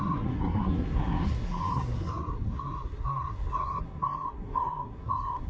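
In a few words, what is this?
variometer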